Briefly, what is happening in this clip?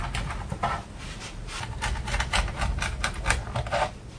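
Pizza wheel cutter rolling through a thin baked pizza crust onto a wooden board: a faint run of crackling clicks in several bursts with short pauses between the cuts.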